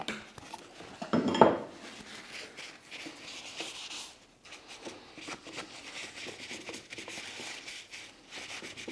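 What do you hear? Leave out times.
Paper towel wiping Danish oil over the surface of a wooden ash box: a steady rubbing hiss, broken by half a dozen short knocks as the box and oil can are handled on the wooden bench.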